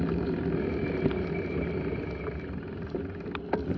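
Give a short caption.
Riding noise from a moving bicycle.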